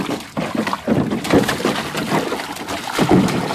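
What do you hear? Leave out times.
Shallow water splashing and sloshing in a plastic kiddie pool as a puppy paws and digs at a bocce ball on the bottom, in irregular bouts that swell and fade.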